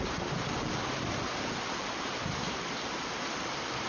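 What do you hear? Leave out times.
Thunderstorm: steady rain with thunder.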